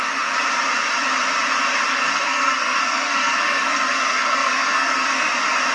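Steady, even hiss of a gas burner running, with a faint low hum underneath.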